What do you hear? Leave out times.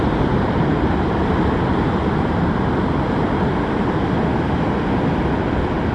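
Steady rushing roar of ocean surf breaking along the beach, a constant wash of noise with no distinct events.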